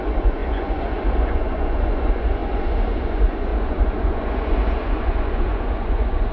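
Air New Zealand Boeing 787-9's two Rolls-Royce Trent 1000 turbofan engines at high thrust as the jet rolls for takeoff: a loud, steady, deep rumble.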